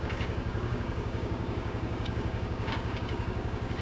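An engine idling steadily with an even low chugging, and a few faint clicks over it.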